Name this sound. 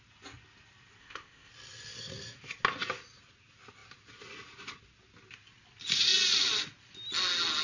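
power drill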